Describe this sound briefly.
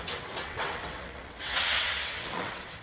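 Roofing-sheet roll-forming machine running as an aluzinc-coated steel sheet feeds through its forming rollers.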